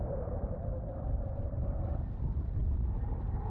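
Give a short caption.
Twin General Electric F404 turbofan engines of a CF-18 Hornet approaching at low level.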